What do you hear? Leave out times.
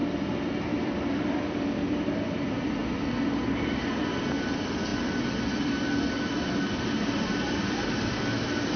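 Electric multiple-unit local train running at the platform with a steady hum.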